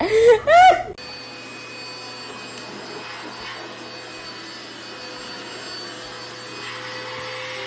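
A voice laughing and crying out, then about a second in, a handheld cordless vacuum cleaner running steadily: a rush of air with a thin steady motor whine, a little louder near the end.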